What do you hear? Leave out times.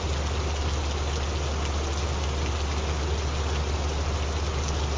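Steady, faint rainfall.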